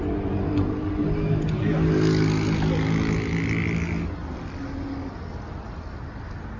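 Street traffic with a motor vehicle passing close by: a steady engine tone and hiss that swell about two seconds in and fade after about four seconds.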